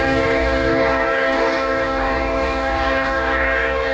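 Chepe passenger train's locomotive horn sounding one long blast of several notes at once, over the low rumble of the train running.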